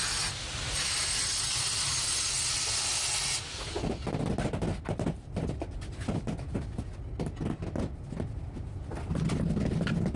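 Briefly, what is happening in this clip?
Tile-laying work sounds.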